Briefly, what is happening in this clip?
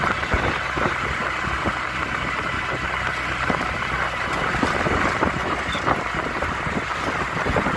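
Ride in a three-wheeler auto-rickshaw: its small engine runs steadily under road and wind noise, with frequent small knocks and rattles from the body over the road.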